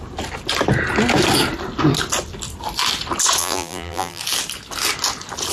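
Close-up eating sounds: instant noodles being slurped and chewed, with irregular crisp bites and mouth clicks.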